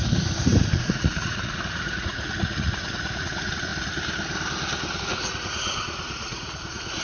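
The karakat's two-cylinder Oka car engine idling steadily, with a few low thumps in the first second or so.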